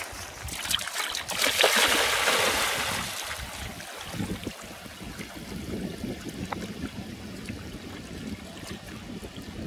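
Lake water splashing and lapping around a swimming dog, with a louder rush of splashing about one and a half seconds in that then settles into a lower, uneven wash.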